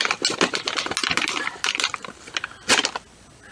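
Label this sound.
plastic bag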